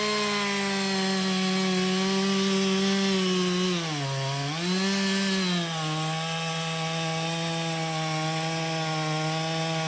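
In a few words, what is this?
chainsaw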